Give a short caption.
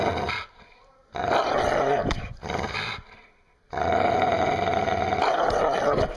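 Pit bull growling with a cloth toy clamped in its mouth.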